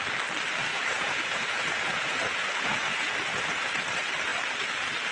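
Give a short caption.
Heavy rain falling steadily, splashing on wet surfaces and pattering on a plastic umbrella.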